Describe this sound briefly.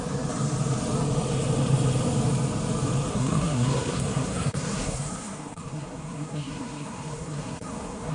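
Beef burger patties sizzling on the grate of a Pit Boss pellet grill over the steady hum of the grill's fan.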